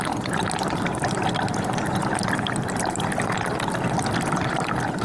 Differdange, Luxembourg - Hole in a wall
A small hole in a stone wall is spitting water. This makes a strange noise. I plugged the hole with rotten wood. Water is finding a new way inside the stone.
28 March 2016, 11:25